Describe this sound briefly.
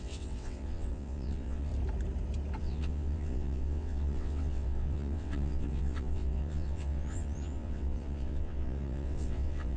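Toyota Hilux driving along a rough dirt track, heard from inside the cab: a steady low rumble of engine and tyres, with scattered short rattles and knocks as the truck bumps over the track.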